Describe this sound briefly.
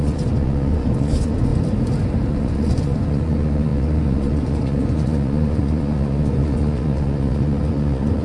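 Steady cabin noise inside an Airbus A319-100 on its approach to land, heard from a window seat over the wing: the engine hum and the rush of air over the fuselage blend into one even, low-heavy roar.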